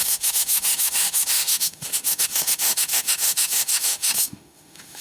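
800-grit wet/dry sandpaper rubbed by hand back and forth over an aluminum model passenger car's body, wet-sanding out a deep scratch. The strokes are quick and even, several a second, and stop about four and a half seconds in.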